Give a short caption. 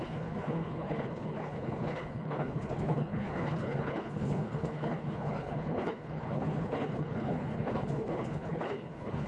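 JR 701 series electric train running steadily, heard from inside the car: a continuous rumble of wheels on rail with the clickety-clack of wheels passing over rail joints.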